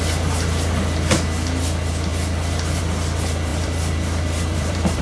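Sewer inspection camera rig running as its push cable is fed down the pipe: a steady low electrical hum with faint, regular ticking several times a second, and one sharper click about a second in.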